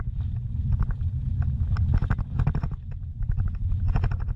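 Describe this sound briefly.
A vehicle driving over a rough unpaved off-road track, heard from inside the cab: a steady low engine and road rumble with frequent knocks and rattles from the bumps.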